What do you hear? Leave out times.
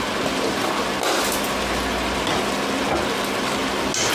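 A stainless steel pot of chicken and vegetables simmering with a steady low hiss.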